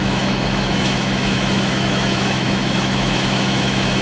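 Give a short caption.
Hot air rework gun blowing steadily over an iPad 7 logic board to heat a chip for removal: an even airy hiss over a constant low electrical hum.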